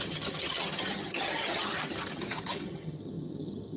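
Small metallic clicks and light rustling of thin silver-tone chain necklaces and their plastic packaging being handled, dying down about three seconds in.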